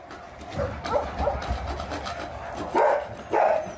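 A dog barking, with a few quieter barks and then two loud barks about three seconds in, half a second apart.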